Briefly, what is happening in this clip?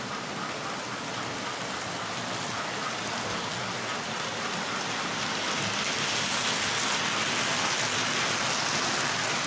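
Model trains running on the layout: a steady rushing and rattling of wheels on track with the locomotive motors whirring.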